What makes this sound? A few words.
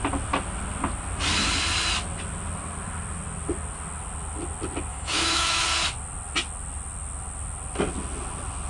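drill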